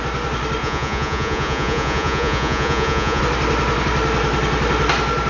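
Polaris Ranger 570 SP's single-cylinder engine idling steadily, with a thin steady whine above it. A single sharp click near the end.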